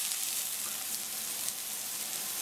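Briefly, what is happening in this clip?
Oyster mushrooms frying in a stainless steel pot: a steady, dense sizzle, with a few sharp clicks as they are turned.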